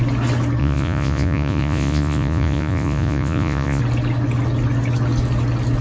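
Chicken pieces in a thick sauce simmering on low heat in a pan, stirred and turned over with a wooden spatula, giving soft wet stirring and simmering sounds over a steady low hum.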